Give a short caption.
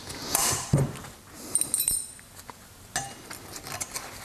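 Brake caliper bracket and its steel pad clips being worked by hand: irregular metal clinks and taps, with a couple of longer scrapes.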